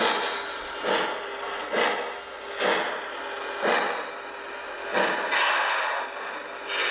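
Model steam locomotive running on the layout, giving a rhythmic chuff, a puff of noise about once a second, over a faint steady hum.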